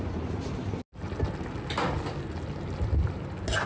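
Fenugreek leaves cooking in a steel kadai: a steady low sizzle with a few clinks of the spatula against the pan, the loudest near the end. The sound drops out abruptly for a moment about a second in.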